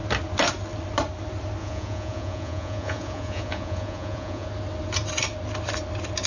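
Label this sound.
air fryer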